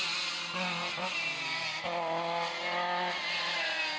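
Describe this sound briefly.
Lancia 037 Rally's supercharged four-cylinder engine at full rally pace.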